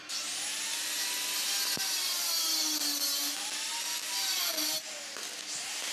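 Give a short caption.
Stick-welding arc at about 60 amps on a stainless steel handrail tube joint.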